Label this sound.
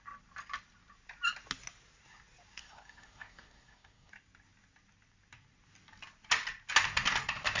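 toy truck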